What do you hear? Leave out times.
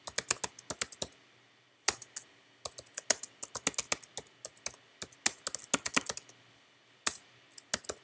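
Typing on a computer keyboard: quick runs of keystroke clicks broken by short pauses.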